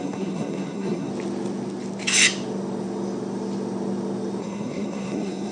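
A kitchen knife cutting through a rolled tortilla pinwheel on a cutting board, heard as one short cut about two and a half seconds in, over a faint low steady hum.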